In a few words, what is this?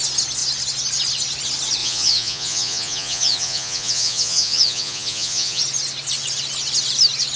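white-eye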